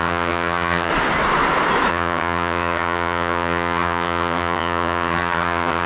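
Steady rush of flowing river water, with a soft knock about half a second in.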